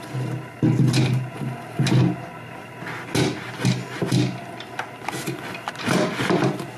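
White laminated cabinet panel being positioned upright on another panel, its cam bolts and wooden dowel pins knocking into their holes: a string of about eight irregular sharp knocks and light thuds.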